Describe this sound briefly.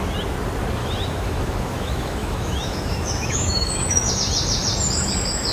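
Birds calling over a steady low outdoor background noise: short high chirps scattered throughout.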